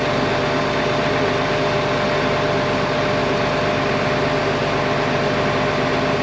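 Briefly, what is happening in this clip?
Case IH 2388 combine's diesel engine idling steadily, a constant mechanical hum with several steady tones.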